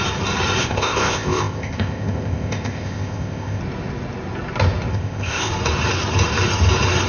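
Hand-cranked spiralizer shaving a carrot into spiral strips: a rough, continuous rasp of the blade and the turning plastic crank. It eases off about one and a half seconds in, a sharp click comes about four and a half seconds in, and the cranking picks up again just after.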